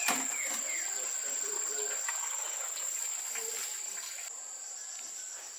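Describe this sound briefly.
Insects keep up a steady high-pitched drone.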